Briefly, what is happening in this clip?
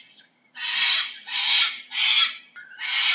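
Cockatoo screeching.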